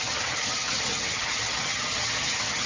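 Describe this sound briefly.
Curry leaves sizzling steadily in hot oil in a deep nonstick pan, as handfuls of leaves are dropped in.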